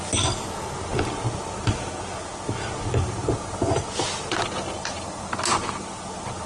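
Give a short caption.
K'nex plastic rods and connectors clicking and snapping together as the pieces are fitted. Scattered sharp clicks.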